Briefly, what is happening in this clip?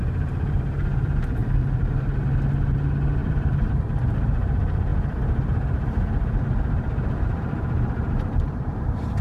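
Cab interior of a 1999 GMC Suburban under way, its 5.7 L Vortec V8 running and pulling with road rumble.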